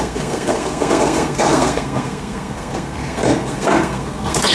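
Handheld microphone being handled and passed from hand to hand: rubbing and knocking noises on the microphone, a few irregular short bursts, strongest near the end.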